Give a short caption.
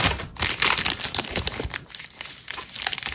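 Plastic-wrapped Magic: The Gathering Ikoria booster packs crinkling and rustling as they are handled and spread out on a playmat, with a few knocks.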